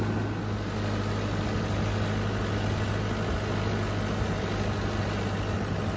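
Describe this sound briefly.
Swaraj 843 XM tractor's three-cylinder diesel engine running steadily, in several cuts.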